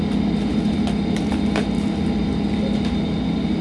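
A steady machine hum, with several sharp clicks and taps from plastic CD cases being handled and picked up.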